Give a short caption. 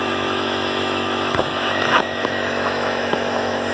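An air compressor's motor runs steadily with a constant droning hum.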